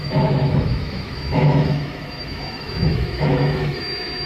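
Queensland C17 class steam locomotive moving off slowly, giving three or four exhaust chuffs about a second and a half apart over a steady hiss of steam from around its cylinders.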